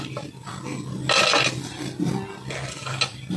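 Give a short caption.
Thin wax stick candles knocking and clacking against each other and a tabletop as a bundle of them is handled, in a few light clusters of taps.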